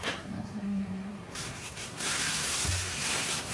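Thin plastic shopping bag rustling and crinkling as it is handled, starting a little before halfway, with a dull thump near the end.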